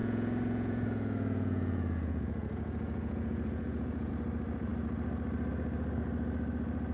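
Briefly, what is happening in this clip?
Yamaha Ténéré 700's 689 cc parallel-twin engine idling steadily.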